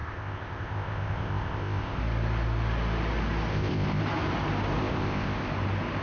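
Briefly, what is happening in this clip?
Road traffic.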